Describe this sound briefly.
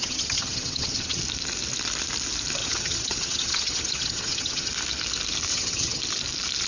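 A low steady rush.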